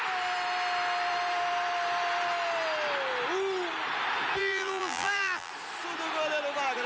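A football commentator's long drawn-out goal cry, held for about three seconds and falling away at the end, over stadium crowd noise. He then carries on in excited commentary.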